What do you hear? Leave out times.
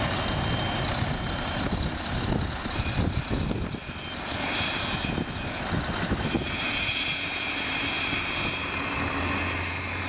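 Scania R-series trucks driving slowly past in turn, their diesel engines running.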